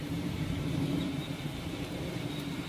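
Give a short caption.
A steady low rumble with a few faint, sharp ticks, starting suddenly just after the opening.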